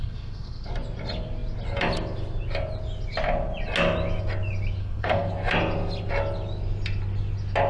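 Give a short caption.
Wrench working the homemade band sawmill's blade-tensioning nut.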